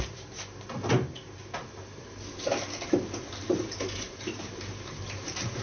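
Kitchen sounds: a steady hiss with scattered clinks and knocks of dishes and pans.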